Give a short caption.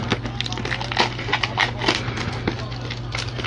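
Cardboard box and plastic wrapping being opened and handled, with scattered ticks and rustles.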